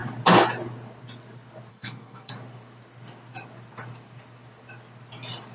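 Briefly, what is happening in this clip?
Fork clicking and tapping lightly against a plate as shells and cheese are scooped up, in scattered short clicks.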